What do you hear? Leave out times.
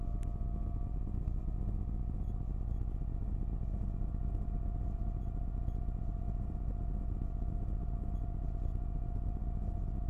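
Halley Apollo Fox microlight's engine and propeller droning steadily in flight, heard from the cockpit. A few faint thin tones above the drone step up and down in pitch a few times.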